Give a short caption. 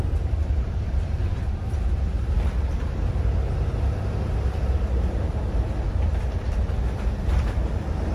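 Volvo B7RLE single-deck bus under way, heard from inside the cabin.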